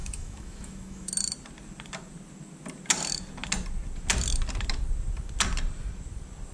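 Ratchet wrench clicking in several short runs as it is swung back and forth, slowly working loose a motorcycle foot-peg bolt that has been sprayed with WD-40.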